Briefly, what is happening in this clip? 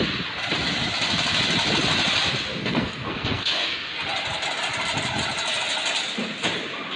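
Automatic chain link fence weaving machine running: a loud, steady mechanical clatter with irregular knocks as it weaves the wire mesh.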